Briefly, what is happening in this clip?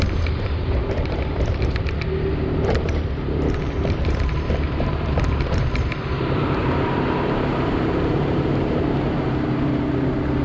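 Honda Zoomer-X scooter's engine running under way in city traffic, with steady road noise.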